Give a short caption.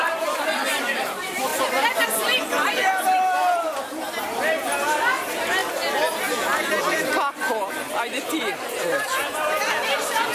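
A crowd of many people talking over one another, with several voices calling out at once.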